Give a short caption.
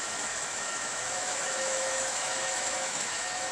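Lionel O gauge Polar Express toy steam locomotive running on its track close by.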